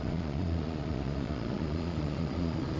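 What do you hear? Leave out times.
Steady low engine rumble and cabin noise heard from inside a vehicle idling and creeping forward in queuing traffic.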